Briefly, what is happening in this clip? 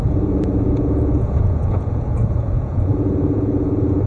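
Car driving, heard from inside the cabin: a steady low rumble of engine and tyres.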